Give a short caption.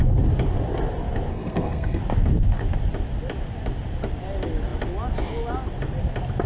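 Skatepark ambience: distant voices with occasional sharp clacks of skateboards on concrete.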